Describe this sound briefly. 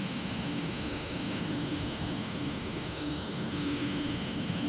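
Air-acetylene brazing torch flame hissing steadily as it heats a copper joint to braze a filter drier into a refrigerant line, with a steady low hum underneath.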